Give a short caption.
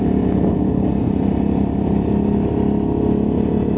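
Snorkelled ATV engine running steadily at cruising speed, heard close up from the riding quad itself, with little change in pitch.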